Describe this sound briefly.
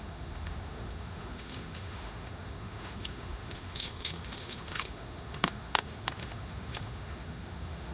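Fishing net being paid out by hand.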